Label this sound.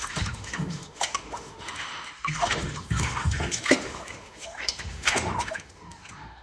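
water splashing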